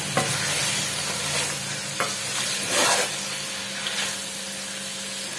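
A wooden spoon stirring okra, fried onions and mutton masala in a metal cooking pot, with a few sharp knocks of the spoon against the pot, over a steady sizzle of hot oil; the stirring grows quieter toward the end.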